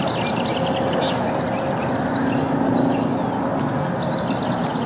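Small birds chirping and trilling in quick runs over a steady low hiss.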